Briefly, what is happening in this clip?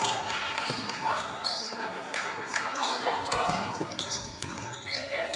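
Basketball being played on a gym's hardwood court: the ball bouncing, sneakers squeaking and players and spectators calling out, all echoing in the large hall.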